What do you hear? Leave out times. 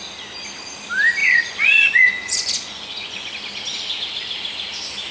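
Male Eurasian blackbird singing.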